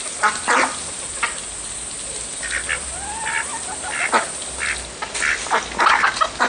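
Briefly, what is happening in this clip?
Indian runner ducks feeding on scattered grain.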